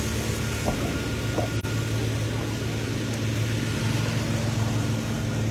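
A vehicle engine running steadily at cruising speed over a dirt road, a constant low hum with tyre and wind noise.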